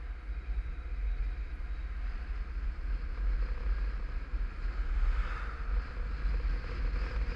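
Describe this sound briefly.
Wind buffeting a helmet-mounted camera on a moving motorcycle, a heavy low rumble over the bike's engine and tyre noise.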